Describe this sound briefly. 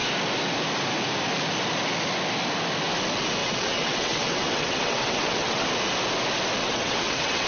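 Steady engine noise from an F-35B fighter jet's single F135 turbofan, heard as a loud, even rush with a few faint high tones.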